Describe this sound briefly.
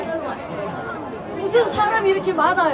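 Speech: a woman talking through a stage microphone and PA.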